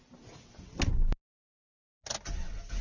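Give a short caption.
Car door handled from inside, with clicks and knocks, and pulled shut with a heavy thud.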